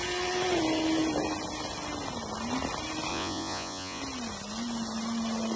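BMW superbike's inline-four engine running at high speed over wind rush. Its note falls as the throttle is eased, dips and picks up again twice, and settles lower after a shift down into second gear near the end.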